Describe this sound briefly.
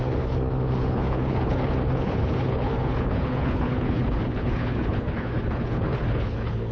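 Lexmoto Viper 125 motorcycle engine running at cruising speed, its pitch sagging and climbing again a few times as the throttle is eased and reopened, under a constant rush of wind and road noise on the bike-mounted camera's microphone.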